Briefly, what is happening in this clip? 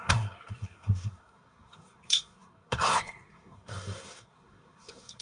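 Handling of a cardboard box of baseball trading cards.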